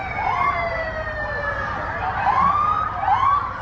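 Emergency vehicle sirens in a passing parade of fire engines. One long wail falls slowly in pitch through the first half. Three short rising-and-falling whoops sound over it.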